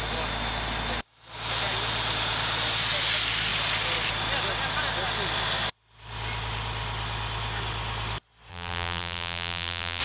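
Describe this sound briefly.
A vehicle engine running steadily with a heavy low rumble under a loud hiss.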